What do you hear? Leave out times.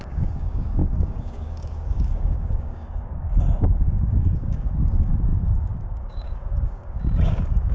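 Battery-electric radio-controlled basher truck driving on asphalt, its motor whine faint and falling in pitch in the later part, under heavy low wind rumble on the phone's microphone.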